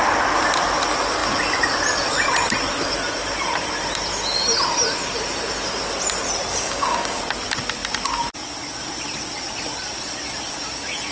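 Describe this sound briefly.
Outdoor bush ambience: a steady high drone of insects with scattered short bird chirps and a few sharp clicks.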